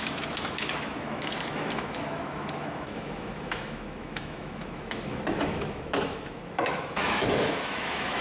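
Workshop sounds of car work: scattered clicks and knocks over a steady background hum, busier around two thirds of the way through, with one louder, short burst of noise about seven seconds in.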